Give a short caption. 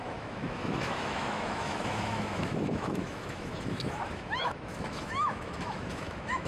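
A car passing on a street at night.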